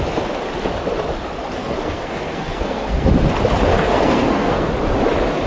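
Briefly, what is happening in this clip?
Sea surf washing and breaking over a rocky shoreline in steady surges.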